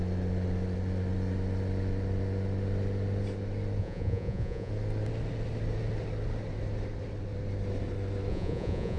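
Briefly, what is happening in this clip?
Suzuki GSX-R1000 K7 inline-four engine running steadily while the motorcycle is ridden along a road.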